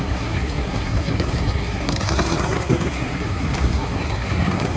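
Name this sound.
running water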